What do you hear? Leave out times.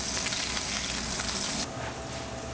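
Kitchen noise over a steady fan-like background.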